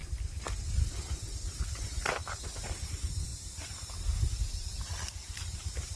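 Wind buffeting the microphone in a fluctuating low rumble, over a steady high hiss, with scattered crunches of footsteps through dry leaves and grass.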